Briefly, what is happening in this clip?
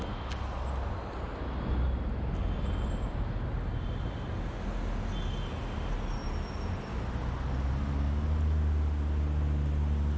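City street traffic, with cars passing on the road.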